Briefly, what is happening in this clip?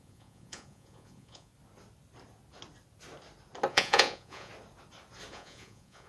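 A spark plug being unscrewed from a lawn tractor engine with a spark plug socket: faint scattered metal clicks.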